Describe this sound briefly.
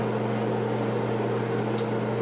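Steady electric motor hum with an even hiss over it, unchanging throughout.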